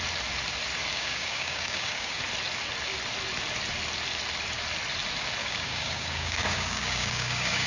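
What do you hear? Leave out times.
Pork belly pieces sizzling as they fry in a pan.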